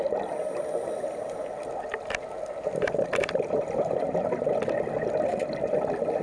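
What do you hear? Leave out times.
Scuba diver breathing through a regulator, heard underwater.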